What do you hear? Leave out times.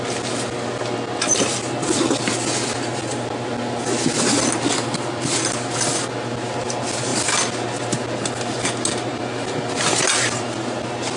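A nylon camera bag being handled and opened: irregular clicks and taps from its plastic buckles and zipper pulls, with fabric rustling and zipping.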